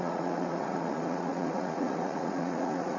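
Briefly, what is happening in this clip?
Steady, dense drone of many held tones, unbroken and without rhythm.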